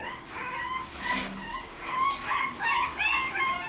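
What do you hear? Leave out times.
Chihuahua puppy whimpering and yelping: a long run of high-pitched whines and cries that bend up and down.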